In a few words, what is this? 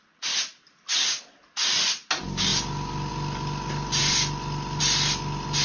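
spray gun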